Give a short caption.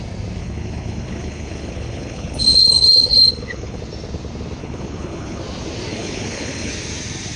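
Motorcycle riding along.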